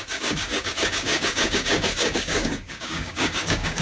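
Fast, even scraping strokes, about ten a second, as insulation is worked by hand into the gap between a timber frame and a concrete wall. There is a short break a little under three seconds in, then the strokes go on.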